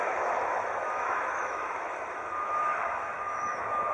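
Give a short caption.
Jet engine noise from an Airbus A330-200's two Rolls-Royce Trent 772B-60 turbofans at high thrust on the takeoff roll: loud and steady, fading slowly as the aircraft moves away.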